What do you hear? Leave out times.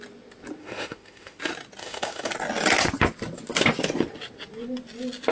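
Scissors snipping through a book page, with paper rustling and crinkling as the sheet is turned and handled. The sound is faint and comes in short, irregular spells.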